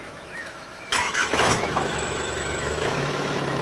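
Pickup truck engine cranked and catching about a second in, then idling steadily.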